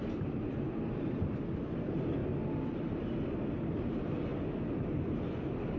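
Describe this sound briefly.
R160B subway car with Siemens propulsion pulling away from a station: a whine holds one tone.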